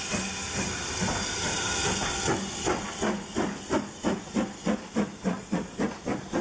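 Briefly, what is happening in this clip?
BR Standard Class 4MT 2-6-0 steam locomotive 76079 pulling away.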